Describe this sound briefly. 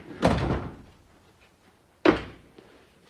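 Clunks, knocks and rattles of a UTV's seats being unlatched and pulled out and its doors being opened and shut: a dozen or so separate bumps spread out.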